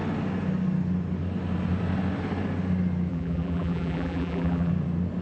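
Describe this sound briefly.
Class 222 Meridian diesel multiple unit at a station platform.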